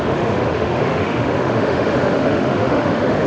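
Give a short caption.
Ocean surf breaking on the shore: a steady rushing noise with no distinct events.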